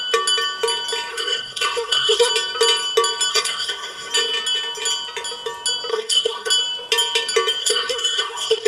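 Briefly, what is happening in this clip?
Several cowbells worn by livestock, ringing irregularly and without pause, their different tones overlapping.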